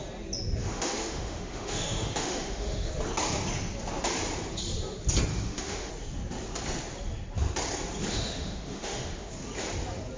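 A squash rally: the ball is struck by rackets and hits the court walls in sharp knocks at irregular intervals, echoing in the hall. There are brief high squeaks between the strikes.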